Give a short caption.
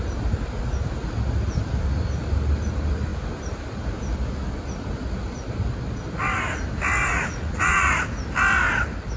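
A crow cawing.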